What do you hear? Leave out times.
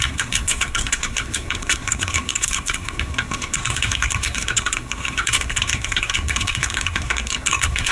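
Mechanical keyboard built with a mix of clicky, tactile and linear switches, a different switch on every key, typed on rapidly and continuously: a dense stream of key clacks and clicks.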